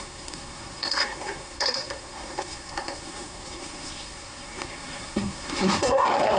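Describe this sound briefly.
A few scattered clicks and knocks.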